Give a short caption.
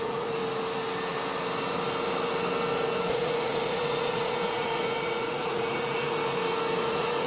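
Wood-Mizer MB200 Slabmizer slab flattener running its cutter head across a eucalyptus slab, with the dust collection system drawing air through the hose. A steady hum with a held whine sits over an even rush of noise.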